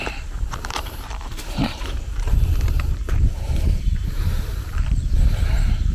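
Low rumbling buffeting and handling noise on a hand-held phone's microphone while walking outdoors, heavier in the second half, with one sharp click about a second in.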